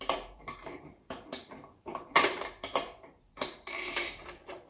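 Irregular metallic clicks and clinks of a wrench working the loose spring-loaded nut on a snowblower's chute-rotation crank, tightening it so the chute stops turning on its own. One sharper clack about two and a half seconds in.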